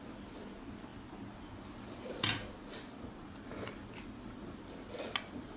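Metal clicks and taps from handling a flat-blade screwdriver and fitting a brass jet into an aluminium motorcycle carburetor body: one sharp clink about two seconds in, then a few lighter ticks.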